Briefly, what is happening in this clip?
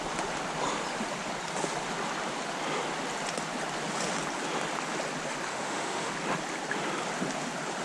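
Small creek running: a steady, even rush of flowing water, with a few faint clicks.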